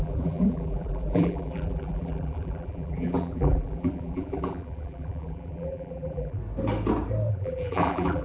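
Kitchen items being handled on a counter: a sharp knock about one and a half seconds in, then scattered clatters and knocks, the loudest near the end.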